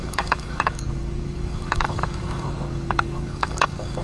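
Spinning reel being cranked to bring in a hooked bass: irregular sharp clicks and knocks, about eight of them, over a faint steady hum.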